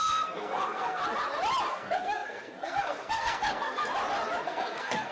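Audience laughing, with many short high-pitched laughs rising and falling over one another.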